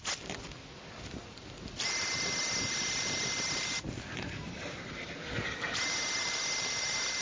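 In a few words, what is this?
cordless drill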